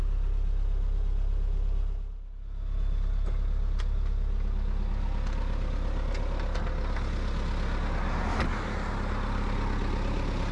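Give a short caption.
Toyota Land Cruiser BJ73's 13B-T four-cylinder turbodiesel being started.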